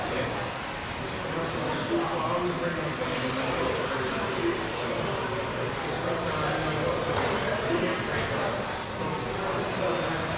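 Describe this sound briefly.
High-pitched whine of several 1/10-scale electric RC touring cars with 21.5-turn brushless motors. The whine glides up and down over and over as the cars accelerate and brake around the track. Voices run underneath.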